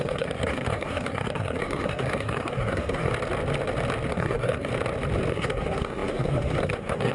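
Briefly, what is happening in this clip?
Mini Sprint race car's engine running hard at racing speed, heard from an onboard camera mounted on the car: a loud, steady mechanical din with no let-up.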